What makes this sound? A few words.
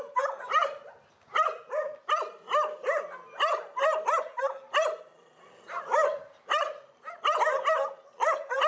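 dog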